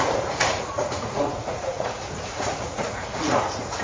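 Room noise as a press conference breaks up: scattered knocks and clatter of people moving and handling things, with faint voices murmuring in the background.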